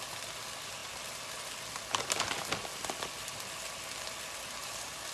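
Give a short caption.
Diced chicken in enchilada sauce sizzling steadily in a stainless steel pot on a gas burner.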